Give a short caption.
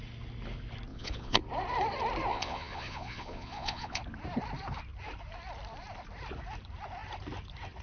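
Casting and reeling from the front deck of a bass boat: baitcasting reel and rod handling clicks and knocks over lapping water.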